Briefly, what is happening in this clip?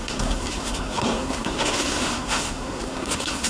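Cardboard packaging handled by hand: a box's inner tray sliding out and its flaps being folded open, with irregular clicks, scrapes and rustles of card and paper.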